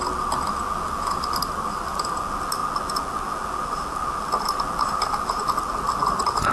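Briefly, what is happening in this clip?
Computer keyboard keys tapped in irregular keystrokes as an email address is typed, over a steady high-pitched background whine.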